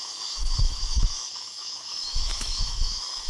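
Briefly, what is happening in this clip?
Dental handpiece running with a steady, high-pitched, slightly wavering whine, working on a decayed tooth with water spray.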